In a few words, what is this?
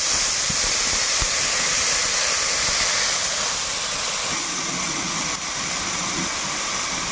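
frying food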